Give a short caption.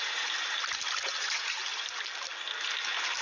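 Water splashing and sloshing as two monkeys scuffle in a shallow pond and one climbs out onto the edge, over a steady hiss.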